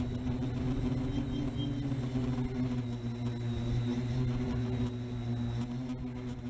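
Quadcopter's electric motors and propellers humming steadily in flight.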